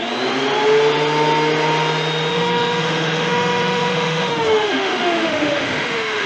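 DeWalt DW734 thickness planer switched on with no board fed: its motor and cutterhead spin up within about a second to a loud, steady whine. About four and a half seconds in it is switched off and winds down, the pitch falling.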